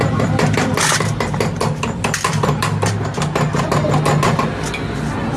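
Small metal parts of a dismantled air brake pedal valve clinking and tapping against each other and the aluminium pan as they are handled, with a steady low hum underneath.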